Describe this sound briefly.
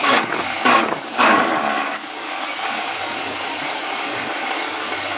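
Electric-motor-driven JG 25 chaff cutter running and chopping grass stalks fed in by hand: a steady whir, with short louder chopping surges each time a bunch of stalks goes through the blades, coming in clusters.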